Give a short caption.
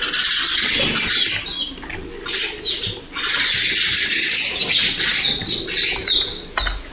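Birds chirping in the background: many short, high chirps and bursts of twittering, with a few faint clicks among them.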